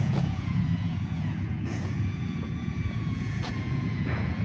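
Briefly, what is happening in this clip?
Steady low rumble of distant engines, with a faint thin whine above it that slowly falls in pitch and a few light clicks.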